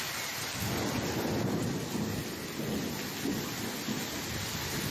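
Heavy rain mixed with hail pelting wet paving tiles, a steady hiss. About a second in, a low rumble builds and carries on beneath it.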